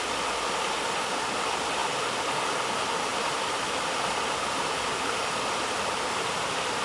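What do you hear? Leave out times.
Shallow rainforest stream rushing over rocks and pebbles: a steady, even rush of water.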